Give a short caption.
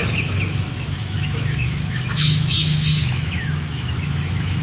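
Steady high insect buzzing.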